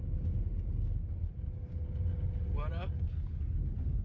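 Car interior noise while driving: a loud, steady low rumble of engine and tyres on the road, heard from inside the cabin. A thin steady tone sits above it for most of the time, and a short vocal sound comes about three seconds in.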